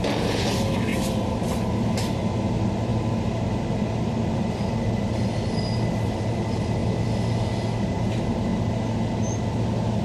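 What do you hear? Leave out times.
Interior running noise of a Queensland Rail NGR electric multiple unit: a steady low rumble and hum with a faint steady whine.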